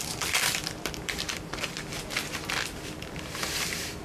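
Clear plastic packaging bag crinkling as it is handled, in irregular crackles, loudest about half a second in.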